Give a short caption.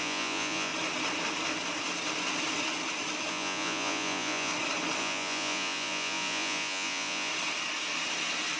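Band sawmill sawing through teak, a steady mechanical sawing noise.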